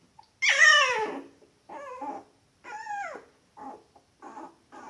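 19-day-old Shetland sheepdog puppies yelping and whining as they tussle: one loud yelp with a falling pitch about half a second in, then five shorter, fainter cries.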